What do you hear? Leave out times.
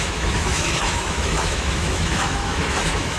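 A freight train's wagons rolling past on the adjacent track: a steady clatter of steel wheels on the rails.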